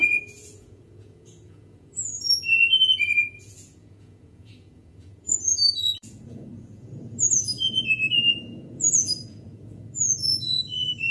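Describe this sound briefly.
Caged flycatcher (sikatan) singing.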